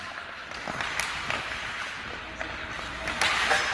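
Ice hockey play heard on the rink: skate blades scraping the ice, with a few faint knocks, the clearest about a second in.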